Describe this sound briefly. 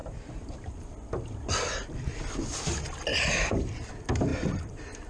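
Lake water sloshing and splashing against the hull of a capsized Sunfish sailboat.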